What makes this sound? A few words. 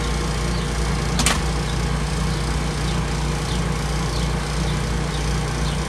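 hum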